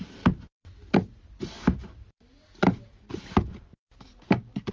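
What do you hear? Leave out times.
Books being set down forcefully and shoved into place on a wooden bookshelf.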